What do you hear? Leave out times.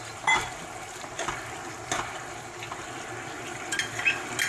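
A metal spoon stirring thick, cornflour-thickened vegetable sauce in a wok, with irregular scrapes and clinks against the pan over a light sizzle.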